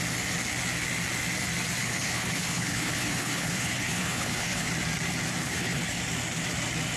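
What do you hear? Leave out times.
Several N-scale model trains running on a tabletop layout: a steady whir of their small electric motors and wheels rolling on the track.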